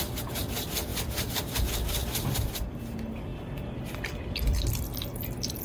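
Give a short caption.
Pepper mill grinding black pepper.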